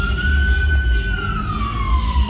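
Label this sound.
siren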